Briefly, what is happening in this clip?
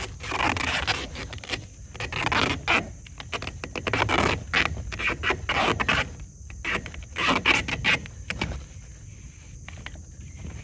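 Duct tape being pulled off the roll in repeated rasping rips and wrapped around the joint between a corrugated plastic drain pipe and a PVC pipe, with short pauses between pulls.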